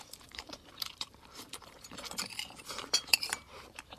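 Forks and spoons clinking and scraping on ceramic plates during a meal, a run of small scattered clicks and clinks with chewing between them.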